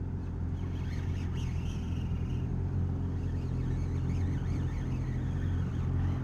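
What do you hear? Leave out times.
Yamaha 190 FSH jet boat's inboard engine idling, a steady low hum.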